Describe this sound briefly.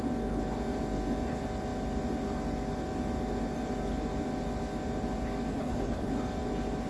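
Idlis deep-frying in hot oil in a pan: a steady sizzle and bubbling, with a low steady hum underneath.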